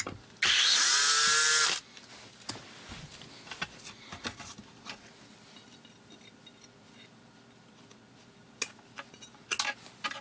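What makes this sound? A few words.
power drill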